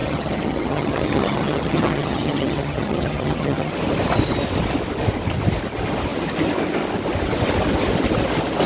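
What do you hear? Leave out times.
Sea waves washing and breaking around shoreline boulders in repeated surges, with wind buffeting the microphone.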